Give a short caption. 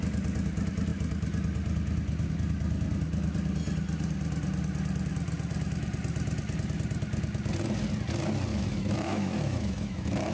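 Suzuki TL1000S's 90-degree V-twin engine idling steadily.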